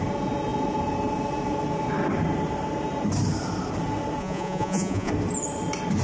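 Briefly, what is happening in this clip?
CNC tube bending machine (DW38CNCX4A-3S, hydraulic, three-stack head) working a tube through a bend: a steady mechanical hum with a thin whine, broken by a few short clacks and hisses as the clamps and bending head move.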